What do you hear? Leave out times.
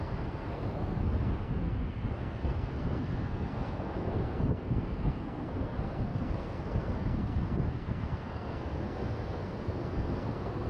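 Ocean surf breaking and washing white over shoreline rocks in a steady rush, with wind buffeting the microphone.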